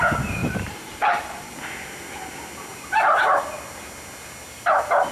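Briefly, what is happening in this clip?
A dog barking in short, separate barks.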